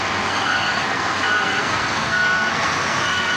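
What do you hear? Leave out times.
Heavy diesel engines of off-road AEC Mercury dump trucks and a steel-wheeled compactor running steadily on an earthworks site.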